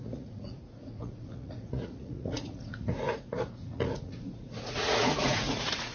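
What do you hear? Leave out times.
Close-miked chewing and mouth sounds of someone eating grilled Hungarian sausage and spicy noodles, with small clicks from chopsticks picking at the food.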